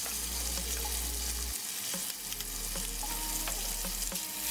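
Steak and lamb cutlets sizzling in hot olive oil and fat in a grill pan, with sharp clicks and taps of a fork as the meat is lifted out into a plastic container. A low rumble underneath cuts out about two seconds in and returns near the end.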